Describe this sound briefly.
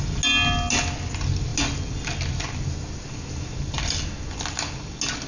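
Dried red chillies frying gently in coconut oil in a metal kadai: a quiet sizzle with scattered crackling ticks.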